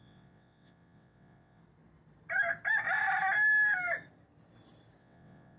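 A bantam (garnisé) rooster crows once, a little before halfway through: a loud call of about two seconds that ends on a long held note, dropping off at the close.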